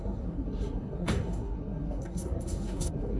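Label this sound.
baking tin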